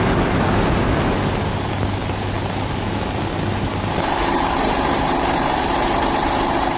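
A film projector running with a steady mechanical sound. About three and a half seconds in, as the film runs out to a blank screen, it gets louder and hissier with a steady hum, then cuts off suddenly about six and a half seconds in.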